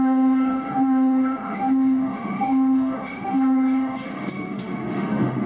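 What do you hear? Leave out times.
Diesel switch locomotive running along the track with its engine's steady drone.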